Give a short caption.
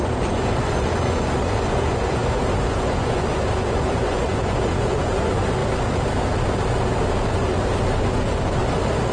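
Semi-truck diesel engine and road noise heard inside the cab, a steady low rumble as the truck rolls slowly in traffic.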